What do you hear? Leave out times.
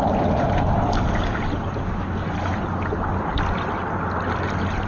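Shallow water lapping and sloshing right at the microphone, with wind noise.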